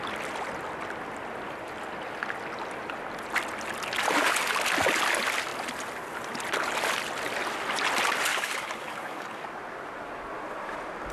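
Fast river water rushing steadily, with two bouts of loud splashing around the middle as a hooked golden mahseer thrashes at the surface while being brought in.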